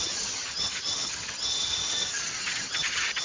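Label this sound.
angle grinder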